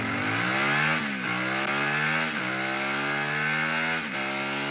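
Honda Transalp 750 parallel-twin engine through an Akrapovic slip-on exhaust, accelerating hard through the gears: the pitch climbs, then drops briefly at each of three upshifts, about one, two and a half and four seconds in.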